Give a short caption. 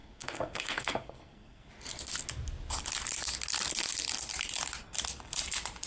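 Clear cellophane and plastic lollipop wrappers crinkling under fingers as they are handled and unwrapped.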